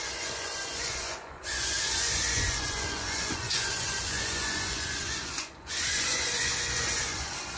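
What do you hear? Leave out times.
Eachine E010 micro quadcopter's tiny brushed motors and propellers whining as it flies, the pitch wavering up and down with the throttle.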